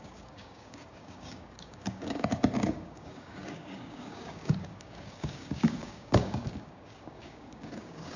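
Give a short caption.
Pocket knife slitting packing tape along a cardboard box, with irregular scraping, sharp snaps of the tape and cardboard being handled.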